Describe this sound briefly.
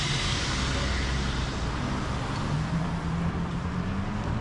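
Street traffic: car engines running low and steady.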